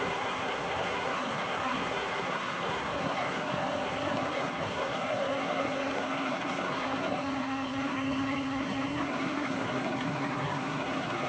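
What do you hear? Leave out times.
Clarke Air Industrial three-phase air compressor running, its electric motor driving the piston pump in a steady mechanical drone.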